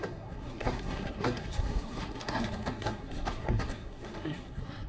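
Chain-link fence rattling and clinking in irregular knocks as it is climbed, over a steady low rumble.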